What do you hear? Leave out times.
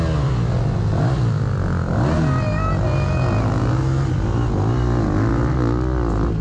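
Husqvarna two-stroke enduro motorcycle engine being ridden, its pitch rising and falling over and over as the throttle is opened and closed, with several short drops along the way.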